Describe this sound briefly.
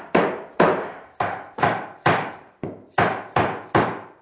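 A mallet striking wooden bench legs, driving their glued tenons down into the mortises of the seat.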